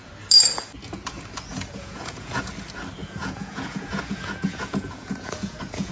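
A sharp metallic clink, then faint small clicks and scrapes of a screw being turned in by hand with a screwdriver through the plastic front fairing of a scooter.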